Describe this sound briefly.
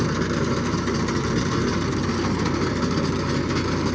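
Diesel engine of a Farmtrac Champion tractor running steadily under load while it pulls a rear-mounted reaper cutting a fodder crop.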